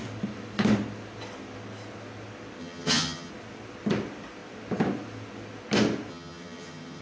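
Plywood strips knocked and set down one at a time on a wooden workbench: about five sharp wooden knocks, roughly a second apart, over a low steady hum.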